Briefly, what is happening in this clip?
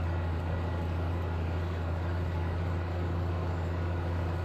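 Oliver 1550 tractor engine running at a steady speed, a constant loud low drone with no change in pitch.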